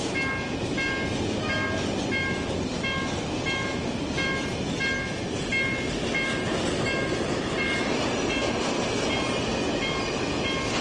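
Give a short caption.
Freight train wagons rolling past a level crossing: a steady noise of steel wheels on rail with clicks and clatter over the joints.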